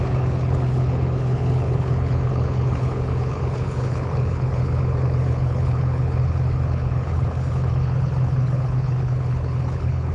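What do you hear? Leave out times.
Diesel engine of a John Deere 7000-series tractor running steadily as it pulls a grain trailer across wheat stubble.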